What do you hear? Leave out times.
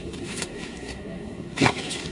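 Dogs digging in crusted snow and frozen ground: irregular scratching and crunching of paws and snout.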